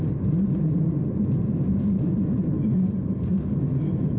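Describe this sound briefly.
Passenger train on the Jaffa–Jerusalem line running along a winding track, heard from inside the carriage: a steady low rumble with faint scattered clicks.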